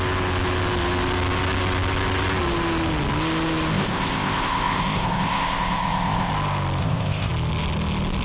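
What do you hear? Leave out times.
Racing motorcycle engine at high revs, heard onboard over a steady rush of wind.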